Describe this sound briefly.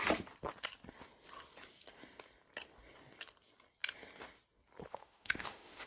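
Close-miked chewing of crispy fried chicken.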